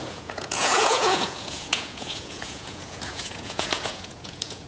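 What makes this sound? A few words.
zipper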